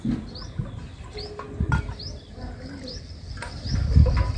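Short high chirps repeating about twice a second from a small creature, probably a bird, with a few sharp clinks of a steel spoon against a steel bucket and cups, the loudest about two seconds in. A low rumble comes in near the end.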